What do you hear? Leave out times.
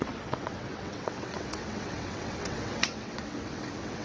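N-scale model trains running on their track.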